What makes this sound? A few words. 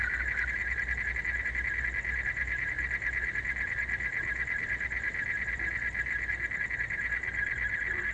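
birds and insects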